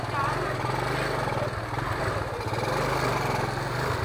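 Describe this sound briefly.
Motorcycle engine running under way.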